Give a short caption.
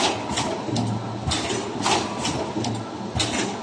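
Automatic double-end wire crimping and shrink-tube inserting machine running.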